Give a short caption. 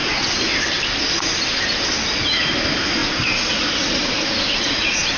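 Outdoor summer ambience: birds chirping over and over throughout, over a steady, high-pitched insect drone. A few sharp clicks stand out.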